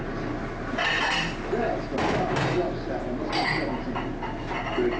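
About five sharp clinks and knocks of hard objects striking each other, spread unevenly over the few seconds, each with a short ring.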